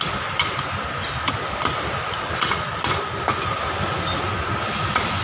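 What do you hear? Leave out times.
Irregular sharp metal-on-metal clinks and knocks as steel parts of a Kubota tractor's front-axle final-drive housing are handled: a short steel pipe sleeve is set against the cast housing where the oil seal sits.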